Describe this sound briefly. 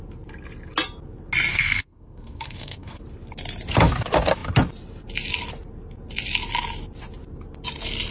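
Crisp fried pastry crunching and crackling as it is pulled apart by hand, in a series of short bursts with a few sharp snaps.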